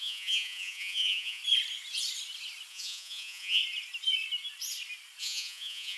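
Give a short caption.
Birds chirping: many short, overlapping high calls in a steady, busy chorus.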